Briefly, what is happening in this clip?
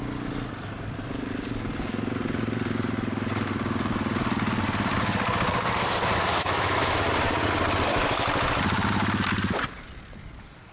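Enduro dirt bike engine running steadily while riding a dirt track, heard up close from the bike itself.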